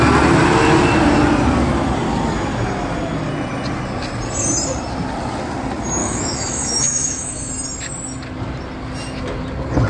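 Garbage truck engine pulling away and fading over several seconds. Short air hisses come about four seconds in and again a couple of seconds later, and there is a brief knock near the end.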